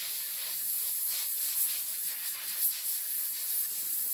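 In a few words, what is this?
airbrush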